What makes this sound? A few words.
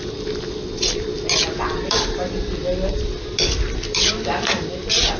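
wok stirring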